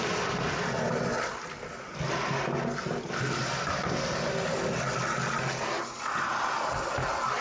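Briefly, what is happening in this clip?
Kitchen tap's pull-out spray head running in its multi-stream spray setting, water splashing over stainless steel egg-poaching cups and into a stainless steel sink as the soap is rinsed off, with a few brief knocks.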